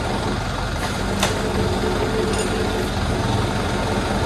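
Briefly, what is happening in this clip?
Diesel engine of heavy lifting machinery idling steadily.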